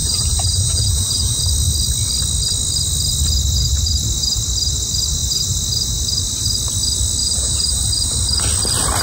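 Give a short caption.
A chorus of meadow crickets chirring steadily in a high, evenly pulsing trill.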